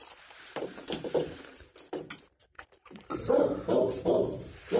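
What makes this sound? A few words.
dog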